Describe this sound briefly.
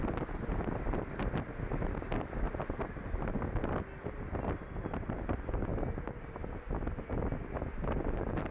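Wind buffeting a phone's microphone: a loud, continuous rushing noise full of crackling gusts.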